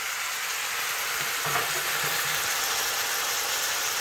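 Stew sizzling steadily in a hot pot on the stove, an even hiss.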